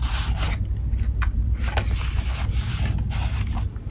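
Hands handling the card-stock tags and pages of a handmade junk journal: faint rustling and scraping of paper, with a light tap near the end.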